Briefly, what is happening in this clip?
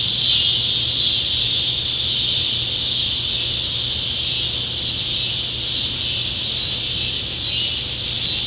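A dense chorus of scissor-grinder and swamp cicadas (Neotibicen pruinosus and Neotibicen tibicen) calling together as one steady high buzz.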